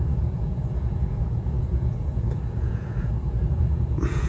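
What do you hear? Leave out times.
Steady low rumble.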